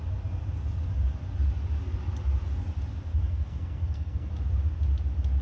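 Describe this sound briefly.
Newborn puppies giving short, high, mewing squeaks.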